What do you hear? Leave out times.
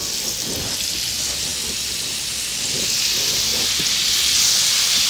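Butter melting and sizzling on a hot flat-top griddle, worked across the surface with a metal spatula. A steady high hiss builds gradually, with a few light clicks and scrapes of the spatula.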